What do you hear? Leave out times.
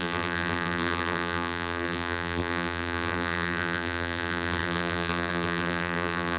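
Kalamazoo H9AD horizontal metal-cutting bandsaw running steadily on its three-phase motor, the blade sawing through thick metal stock. A few sharp ticks come through now and then.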